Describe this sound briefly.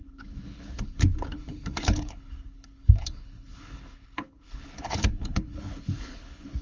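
Handling noise from a Tikka T3x TAC A1 bolt-action rifle between shots: irregular clicks, knocks and rustling as the rifle is worked and a spent .308 case is set down on the bench.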